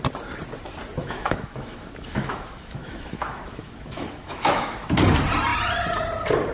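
Footsteps on a tile floor, a sharp click about once a second. Near the end comes a louder clack and rattle as the front door is unlocked and pulled open, and outdoor air noise comes in.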